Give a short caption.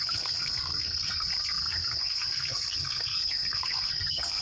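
Brook water trickling and running over a beaver dam.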